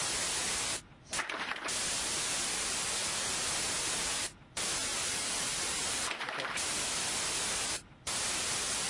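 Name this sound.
static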